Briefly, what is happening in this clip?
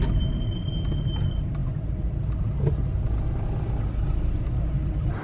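Steady low rumble of a car's engine and tyres heard from inside a moving taxi, through several cuts.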